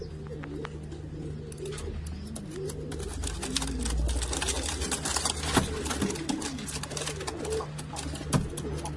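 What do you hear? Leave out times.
A group of domestic fancy pigeons cooing, with many short rising-and-falling coos overlapping one another all through, over a steady low hum.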